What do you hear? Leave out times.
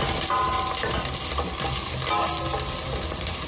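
Wooden spoon stirring onions and garlic as they sauté in oil in a stainless steel pot, with a light sizzle throughout.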